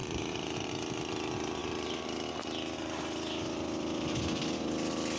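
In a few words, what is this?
sprayer engine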